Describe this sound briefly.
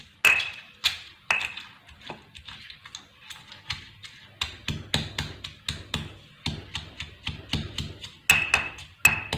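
Stone pestle pounding boiled chilies, shallots, garlic and tomato in a stone mortar, grinding them toward a smooth spice paste.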